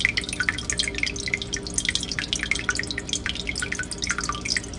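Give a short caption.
Water trickling and dripping steadily in many small droplets, over a faint low steady hum.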